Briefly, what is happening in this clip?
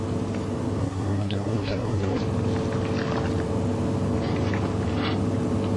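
Dark stock being strained through a steel chinois, a ladle pressing it through while the liquid runs into the pot below, with a few light metal clinks of ladle on strainer. The running noise grows slowly, over a steady low hum.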